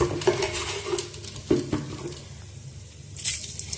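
Sugar sizzling and crackling in hot mustard oil in a steel kadai, with irregular pops and a few louder spits. It is caramelising to give the curry its colour.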